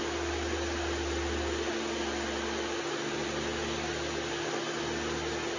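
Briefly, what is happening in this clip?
Vintage Hoover canister vacuum cleaner running steadily on carpet, its motor giving a constant whine over an even rushing of air. A low rumble swells and eases unevenly as the wand is worked back and forth.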